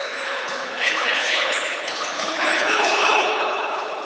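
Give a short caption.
Futsal players' voices calling out across a reverberant indoor sports hall, with the occasional sharp thud of the ball being kicked or bouncing on the wooden floor.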